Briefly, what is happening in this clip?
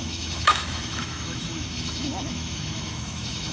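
Two-piece carbon composite slowpitch softball bat, the 2020 ONYX Ignite, hitting pitched softballs.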